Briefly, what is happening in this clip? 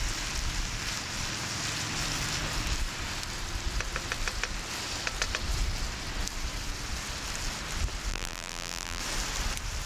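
Meat sizzling as it browns in a cast-iron Dutch oven over a campfire, stirred with a wooden spatula: a steady, loud hiss, over a low wind rumble on the microphone.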